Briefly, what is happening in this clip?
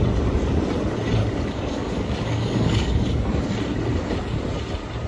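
Class 52 'Western' diesel-hydraulic D1015 running with its twin Maybach engines under power, heard from just behind the locomotive.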